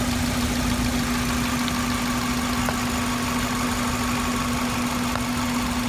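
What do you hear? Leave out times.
Toyota engine idling steadily under test for a misfire, which the instructor puts down to a weak ignition coil.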